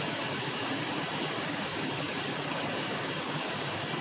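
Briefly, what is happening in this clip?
Heavy rain falling steadily, a loud, even hiss.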